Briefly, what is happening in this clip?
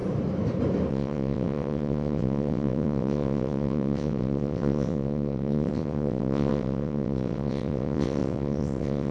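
Inside a Soviet-built 81-717 ('nomernoy') metro car running through the tunnel: a steady loud rumble of wheels on rail, with clicks from the rail joints.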